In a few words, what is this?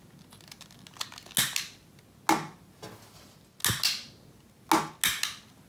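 lighter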